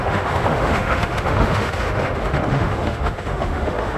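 Strong wind buffeting the microphone: a loud, dense rush of wind noise, heaviest in the low rumble.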